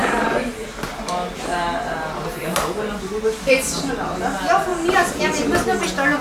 Sackstraße, Graz - cafe, konditorai König, Graz